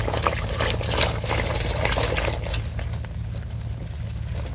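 Water splashing and sloshing in a pot as a hand works through a mass of beetles, with many small quick splashes and clicks that thin out after about three seconds.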